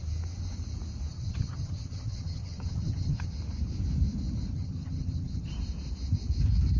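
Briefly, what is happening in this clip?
A steady, high-pitched chorus of insects chirring. Low rumbles of wind on the microphone.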